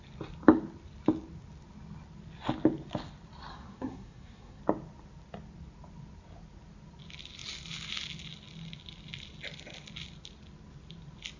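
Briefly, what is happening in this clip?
Large kitchen knife slicing down through a cream-layered sponge cake, with a few sharp knocks as the blade meets the board. Later come soft scraping, tearing hisses as a slice is lifted out and a fork cuts into the soft cake.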